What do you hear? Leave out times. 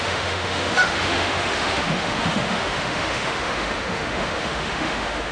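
Small lake waves lapping and washing onto a pebble beach in a steady wash.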